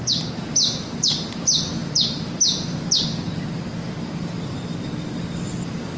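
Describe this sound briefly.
A bird calling.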